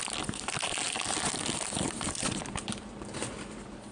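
Wrapper of a 2014-15 Upper Deck Masterpieces hockey card pack crinkling and tearing as gloved hands open it and pull the cards out, a busy run of crackles that stops about three seconds in.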